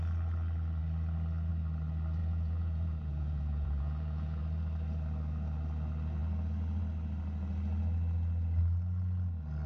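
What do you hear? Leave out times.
Heavy truck's diesel engine running continuously.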